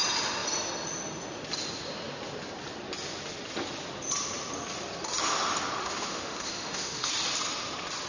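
Footwork and blades of two épée fencers mid-bout: repeated thuds of feet on the piste, brief shoe squeaks and sharp clicks of blade contact.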